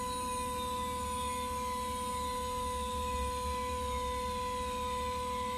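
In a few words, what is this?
milling spindle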